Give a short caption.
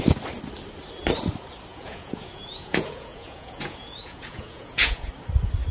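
A steady high-pitched drone of insects.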